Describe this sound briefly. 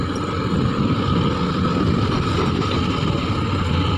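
Diesel engines of hydraulic crawler excavators running while digging, the nearest a Hyundai. A low steady engine hum that swells and eases as the load changes, with a steady high whine over it.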